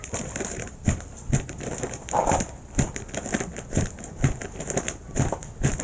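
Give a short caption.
Wooden tamper packing sawdust substrate down inside a plastic mushroom fruiting bag.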